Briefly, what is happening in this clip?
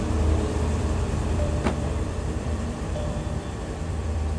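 Engine of heavy crane machinery running steadily with a low rumble.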